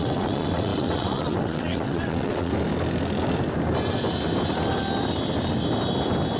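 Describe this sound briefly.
Motorcycles running close by at low speed, heard from a moving motorcycle as a steady, loud rush of engine and road noise, with people shouting now and then.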